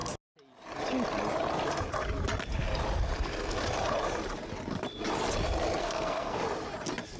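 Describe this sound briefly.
Stunt scooter wheels rolling over concrete skatepark ramps, a continuous rumble broken by several sharp clacks of landings and deck knocks.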